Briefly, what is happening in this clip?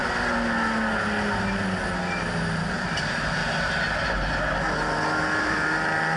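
BMW E30 race car's engine heard from inside the cabin at race pace, its pitch climbing and falling several times as the car speeds up and slows, over steady wind and road noise.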